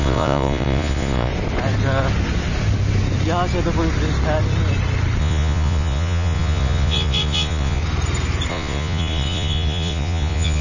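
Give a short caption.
Loud road traffic and vehicle noise.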